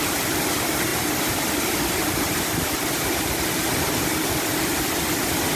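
Steady rush of a tall twin waterfall and the fast white-water stream below it, an even, unbroken roar of falling and running water.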